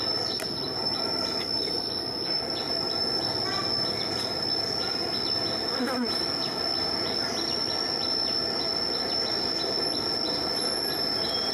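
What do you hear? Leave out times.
Forest insect drone: one steady, high-pitched note that runs without a break over faint ambient noise.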